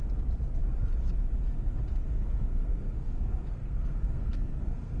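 2019 Ram 1500 Rebel pickup driving, a steady low rumble with a few light clicks.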